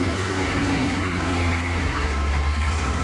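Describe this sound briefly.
Heavy diesel earthmoving machinery running under load, its engine revs rising and falling.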